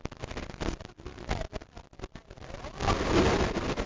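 Small dogs snuffling and sniffing at each other right by the microphone: irregular crackly bursts of breath and rustling fur, loudest a little after three seconds in.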